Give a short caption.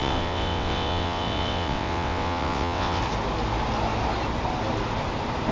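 Steady street traffic noise.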